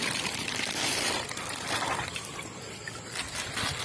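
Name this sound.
pouring water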